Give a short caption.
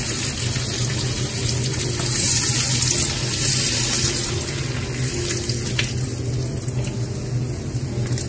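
Chapli kebabs frying in shallow oil in a pan, a crackling hiss that slowly dies down. A low steady hum runs underneath.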